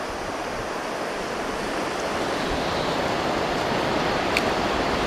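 Steady rushing wind, slowly growing a little louder, with a faint click about four and a half seconds in.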